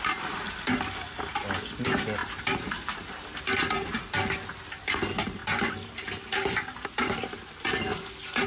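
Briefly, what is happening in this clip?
Chicken pieces sautéing in oil and oyster sauce in a stainless steel pot, sizzling steadily, with irregular knocks and scrapes of a utensil stirring against the pot.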